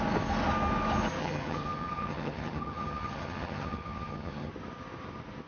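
Backup alarm on heavy construction equipment beeping about once a second over machinery engine noise, the engine rumble dropping away about one and a half seconds in and everything gradually fading.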